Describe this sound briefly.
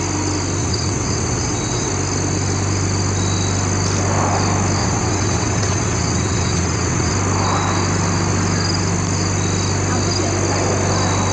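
Insects chirping in a steady, evenly repeating rhythm over a steady low hum.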